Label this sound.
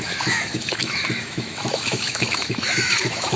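fish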